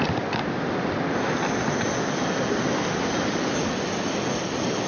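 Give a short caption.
Steady rush of sea surf and wind on the microphone.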